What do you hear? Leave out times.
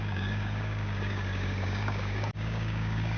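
Komatsu D20 bulldozer's diesel engine running at a steady low drone that holds the same pitch throughout.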